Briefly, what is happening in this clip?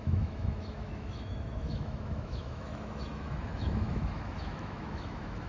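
Street traffic led by a bus engine running steadily.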